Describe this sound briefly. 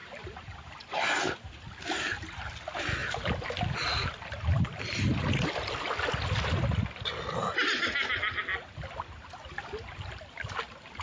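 Shallow river water splashing and sloshing as a person wades and dives in it, with a few sharp knocks and two short high-pitched sounds along the way.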